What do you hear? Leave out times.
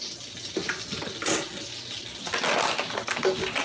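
Scattered clinks, clacks and knocks of dishes and utensils being handled at the stove and counter.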